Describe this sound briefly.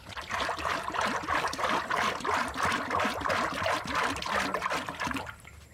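Cooking oil poured in a thick stream from a large plastic jug into a wide metal wok, splashing and trickling.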